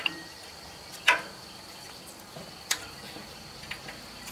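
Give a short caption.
Several sharp clinks and knocks of a wrench and small diesel-engine parts being handled over a metal bowl.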